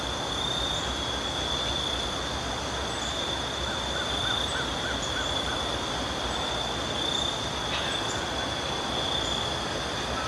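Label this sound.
insects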